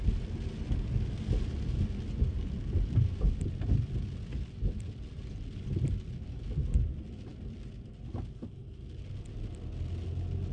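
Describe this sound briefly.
Rain pattering on a car, heard from inside the cabin as a dense low drumming with many small ticks.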